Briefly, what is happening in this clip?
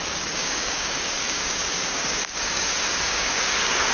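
Heavy rain falling steadily on a wet street.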